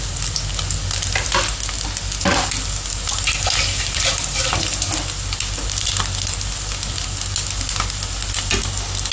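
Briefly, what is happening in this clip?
An egg frying in oil in a nonstick pan: a steady sizzle with frequent sharp pops of spitting oil.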